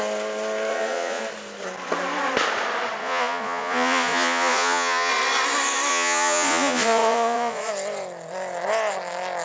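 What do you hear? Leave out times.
Rally cars at speed on a tarmac stage, their engines revving high and dropping back again and again through gear changes and braking as they pass one after another.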